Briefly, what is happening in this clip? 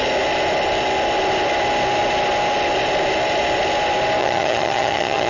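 Electric motor and propeller of a Multiplex Funcub RC seaplane running steadily as the plane moves across the water, a whine with several steady pitches.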